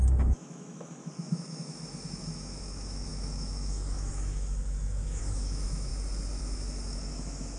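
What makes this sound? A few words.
engine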